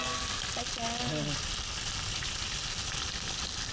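Bacon sizzling steadily in a cast-iron skillet on a camp stove, with eggs frying in a second pan as a wooden spoon stirs them.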